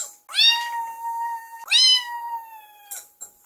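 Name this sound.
kitten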